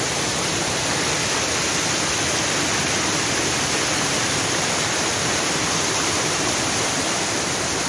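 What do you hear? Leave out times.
White water of a small waterfall rushing steadily down a sloping rock slab, heard close up.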